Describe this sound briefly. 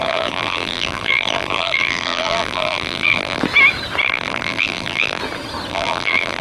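A large flock of greater flamingos calling: many short, overlapping honks in a continuous chorus.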